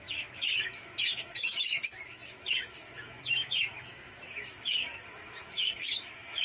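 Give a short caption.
Hagoromo (frill-back) budgerigars chirping in a cage: a steady run of short, sharp chirps in quick, irregular succession.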